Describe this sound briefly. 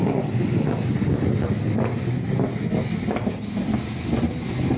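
Supercars V8 race cars running at low speed along pit lane, their engines rumbling.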